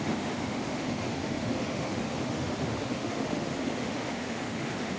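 A swollen river in flood pouring over a low concrete weir and churning into whitewater below: a steady, loud rushing of water.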